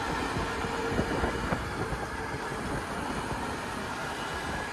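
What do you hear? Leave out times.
A moving road vehicle.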